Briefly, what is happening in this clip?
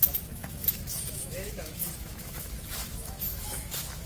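Iron chains on a walking captive elephant's legs clinking and jangling in irregular clusters over a steady low rumble, with people's voices in the background.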